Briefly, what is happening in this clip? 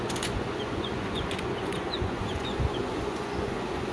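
Baby chicks peeping: many short, high cheeps, some in quick runs, over a steady background hiss.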